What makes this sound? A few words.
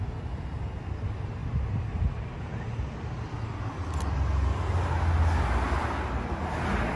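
traffic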